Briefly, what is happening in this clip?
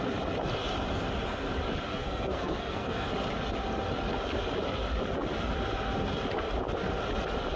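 Steady drone of a ship's machinery with several steady tones, under wind on the microphone; a few faint clicks and knocks stand out now and then.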